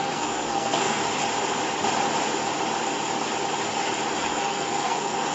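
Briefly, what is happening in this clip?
Hydraulic silage press baler running: its electric motor and hydraulic pump hum steadily.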